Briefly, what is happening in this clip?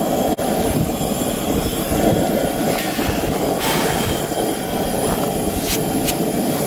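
Breaded brook trout fillet sizzling and crackling as it fries in hot butter in a cast-iron skillet, over a steady rush of wind on the microphone.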